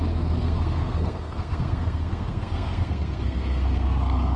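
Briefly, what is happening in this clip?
1990 International medium-duty flatbed truck's engine running steadily.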